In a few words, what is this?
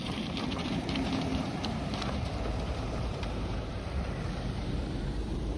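truck; demolition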